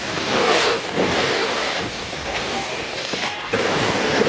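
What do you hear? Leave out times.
Snowboard sliding and scraping through slushy spring snow while riding, with wind rushing over the microphone; the noise rises and falls in surges.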